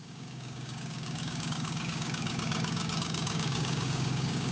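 A car engine idling steadily, fading up from silence over about the first second.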